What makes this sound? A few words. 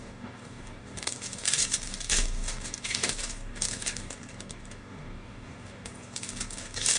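foil wrapper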